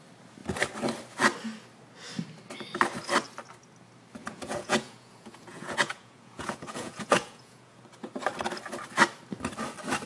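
A cat scratching and pawing at corrugated cardboard, a string of short scratchy rubs at irregular intervals with brief pauses between them.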